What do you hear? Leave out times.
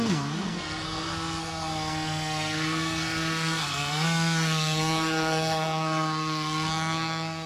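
Mini dirt bike engines running hard as the bikes ride past on a dirt trail. One engine wavers in pitch.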